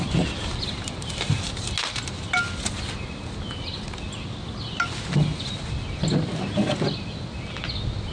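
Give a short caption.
Aluminum table-frame poles knocking and clinking against each other as they are handled and pulled from their plastic wrapping.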